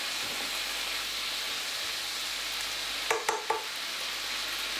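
Chunky leeks sizzling steadily in a frying pan of chicken fat, with a small dash of stock just added to raise steam. A brief clatter a little over three seconds in.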